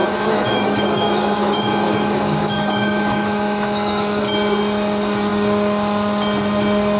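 Level crossing's classic warning bell ringing at an AŽD 71 crossing signal: a quick, uneven run of sharp metallic strikes, a few a second, over a steady low hum. It is the warning that a train is due.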